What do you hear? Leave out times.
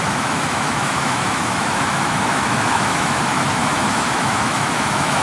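Fast-flowing river rushing over rapids and around boulders, a steady, even rush of water.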